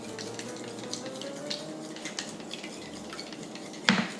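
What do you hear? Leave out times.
Eggs being beaten with wooden chopsticks in a small bowl: quick, irregular clicking taps of the chopsticks against the bowl, with a few sharper knocks.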